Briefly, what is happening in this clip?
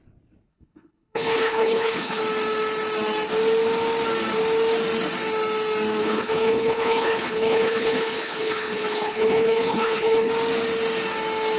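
Electric jigsaw cutting a small piece of wood, its motor pitch dipping and rising with the load. After a short pause, a table-mounted router with a round-over bit runs with a steady high whine, shaping the edge of a wooden piece.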